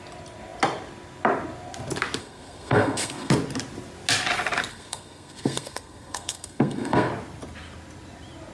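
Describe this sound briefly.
Irregular clicks, taps and knocks from handling a tin of powdered milk, its plastic lid, a plastic scoop and a small feeding bottle on a wooden table while making up formula.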